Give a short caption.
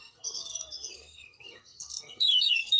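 Oriental magpie-robin (kacer) singing in an aggressive 'fighting' mood.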